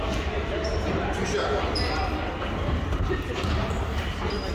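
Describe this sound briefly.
Basketball bouncing on a hardwood gym floor, with a few short high sneaker squeaks over steady gym chatter.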